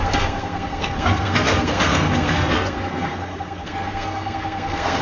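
Front loader (wheel loader) at work: its diesel engine runs with a low rumble and a steady high whine, with a rattling clatter in the first few seconds as it tips a bucket of sand into a dump truck.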